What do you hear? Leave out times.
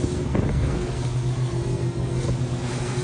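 Motorboat under way at speed: a steady engine hum under loud rushing water and spray along the hull, with wind buffeting the microphone.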